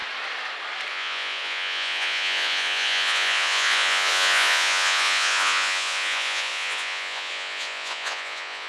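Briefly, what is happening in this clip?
Microace N gauge model of a Kintetsu 20100 series train running along the track.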